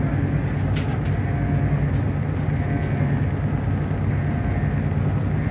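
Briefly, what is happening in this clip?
Steady low diesel engine drone over background noise.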